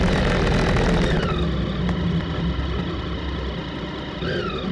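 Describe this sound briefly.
Motorcycle engine running while riding through traffic, its pitch rising and falling with throttle and gear changes.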